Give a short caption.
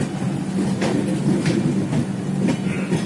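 Indian Railways express train running through a station at speed without stopping: a steady rumble with its wheels clicking over rail joints at uneven intervals.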